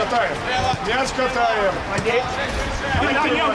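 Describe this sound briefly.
Men's voices shouting and calling to one another across a football pitch during play, in short overlapping calls.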